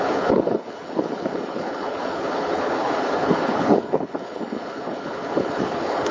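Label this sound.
wind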